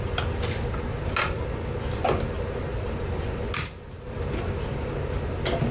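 Scattered clinks and knocks of metal tools and chainsaw parts being handled on a workbench, about five in all, the sharpest about three and a half seconds in. A steady low hum runs underneath.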